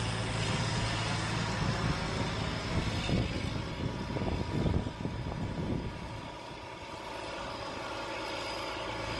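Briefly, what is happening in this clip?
Diesel engine of a Putzmeister BSF52.16Z concrete boom pump truck running steadily.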